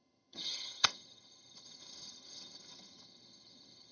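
TIG welding torch tack-welding thin stainless steel. After a faint gas hiss, a sharp click about a second in, then a faint steady hiss while the arc burns, with another small click near the end.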